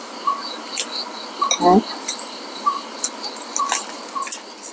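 Scattered dry ticks and small crackles as smoked, dried beef is pulled apart into thin shreds by hand. There is a short voice sound about two seconds in.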